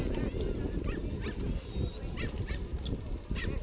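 Loud, uneven low rumble, with short high-pitched calls or shouts breaking through it several times.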